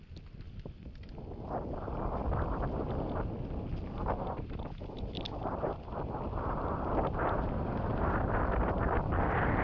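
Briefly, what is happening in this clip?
Wind buffeting the camera microphone and tyres rumbling over a dirt forest trail as an electric mountain bike is ridden, with scattered clicks and rattles from the bike over bumps.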